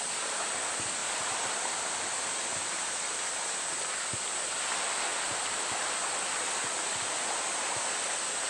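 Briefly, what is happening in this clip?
Water in a polar bear's pool sloshing and splashing as the bear swims, under a steady high-pitched hiss.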